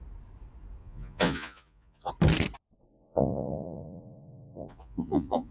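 Air rifle shot about a second in, a short sharp crack, followed about a second later by more sharp noises; the sound then drops out briefly and a lower, fading sound follows.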